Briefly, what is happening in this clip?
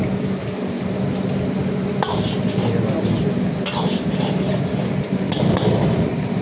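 Long steel ladle stirring and scraping chilli chicken in a large steel wok.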